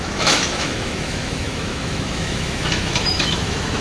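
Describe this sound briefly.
Sumitomo compact crawler excavator's diesel engine running steadily as the arm and bucket work, with a few sharp knocks.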